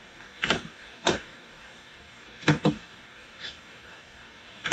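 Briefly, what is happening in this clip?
Computer mouse clicking: about eight short, sharp clicks spread out with gaps, several in quick pairs like double-clicks, over faint room noise.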